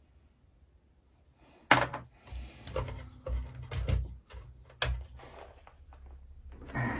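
Scattered light clicks and knocks of small metal engine parts being handled and set down, starting about one and a half seconds in, with a short rustle of handling near the end.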